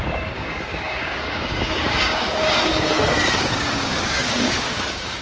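Twin-jet airliner on final approach passing low overhead, its engines' roar and whine falling in pitch as it goes by.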